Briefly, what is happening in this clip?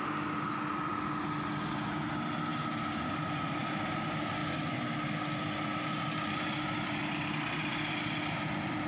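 Tractor and towed coffee harvester running steadily: a continuous engine and machinery drone with a constant low hum and a higher whine.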